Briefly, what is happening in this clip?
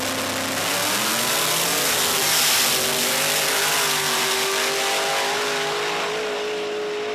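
Two drag cars launching side by side and running hard down the strip, one of them the nitrous big-block Chevy II Nova.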